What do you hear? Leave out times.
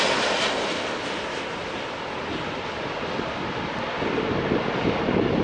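An Airbus A350-900's Rolls-Royce Trent XWB turbofans at takeoff thrust as the jet lifts off and climbs past.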